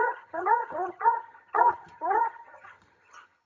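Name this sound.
hound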